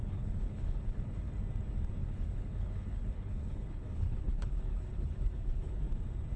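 Car driving, heard from inside the cabin: steady low engine and road rumble, with a faint click about four seconds in.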